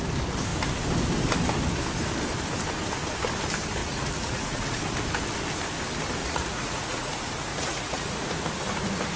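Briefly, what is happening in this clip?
Steady rain falling with thunder.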